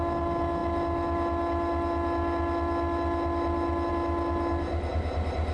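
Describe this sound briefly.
Diesel-electric freight locomotive idling with a steady low rumble, with two long blasts of a multi-tone air horn sounding a chord of several notes.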